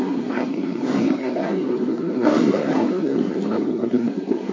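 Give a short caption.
Trail-bike engines revving up and down again and again as the bikes are worked through deep mud, with voices shouting.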